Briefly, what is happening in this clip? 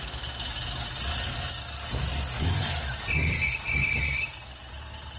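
350 small-block Chevy V8 running on a test start, revved a couple of times by hand at the carburetor with a brief high squeal.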